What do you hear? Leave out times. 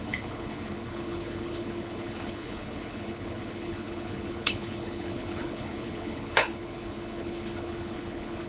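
Spatula knocking and scraping against a nonstick wok in a scattering of sharp clicks as a pork and garlic-chive stir-fry is scooped out, over faint sizzling and a steady low hum.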